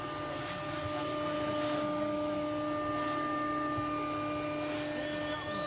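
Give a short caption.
Automatic tool-change CNC router running with a steady electric whine, a pitched hum with overtones. The spindle head is lowering its tool onto the tool-length sensor.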